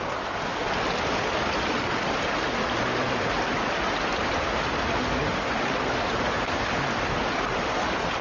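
Steady rushing of a shallow stream running over a stony gorge riverbed, with a few sharp clicks near the end.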